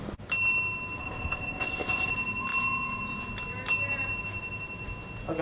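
Counter service bell rung six times in quick irregular taps, each strike leaving a bright metallic ring that hangs on for a few seconds.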